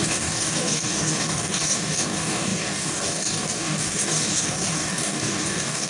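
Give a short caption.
Tomato slices frying in hot oil in a ceramic frying pan: a steady sizzle.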